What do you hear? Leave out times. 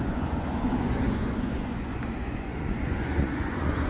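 Street traffic noise.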